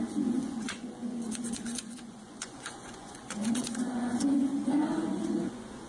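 Sharp clicks and taps from handling a tape measure and pencil against wood, the loudest about half a second in. In two stretches a low hummed tune sounds alongside.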